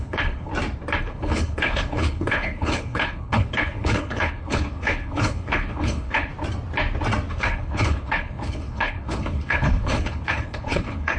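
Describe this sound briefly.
A Nissan 350Z's V6 engine running steadily.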